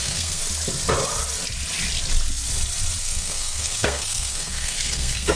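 Kitchen faucet running, its stream pouring into a stainless steel sink in a steady hiss, with three short louder sounds over it: about a second in, about four seconds in, and near the end.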